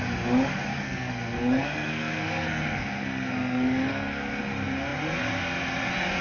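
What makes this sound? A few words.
car engine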